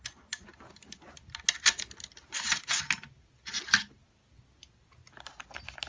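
Metal clicks and sliding scrapes as a nickel boron bolt carrier group is drawn out of the back of an AR-15 upper receiver. There are several sharp clicks, the loudest about one and a half and three and a half seconds in, and a rustle near the end.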